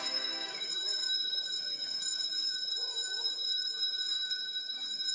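Accordion holding a steady, sustained chord from just after the start, with people's voices over it.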